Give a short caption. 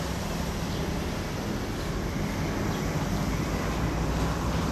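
Classic motorcycle engine running at a low, steady idle.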